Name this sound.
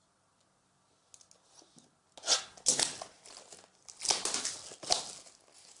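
packaging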